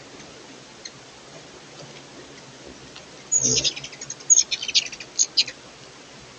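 Ruby-throated hummingbirds chittering: a quick run of sharp, high chip notes lasting about two seconds, starting a little past the middle.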